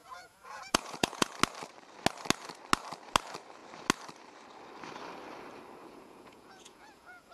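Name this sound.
goose hunt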